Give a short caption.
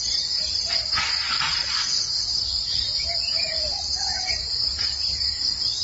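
Steady, high, pulsing chorus of jungle insects.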